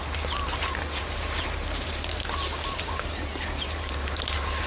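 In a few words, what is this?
digging tool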